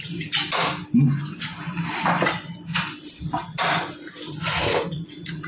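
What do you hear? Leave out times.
Spoons clinking and scraping against ceramic bowls during a meal, in scattered short clinks.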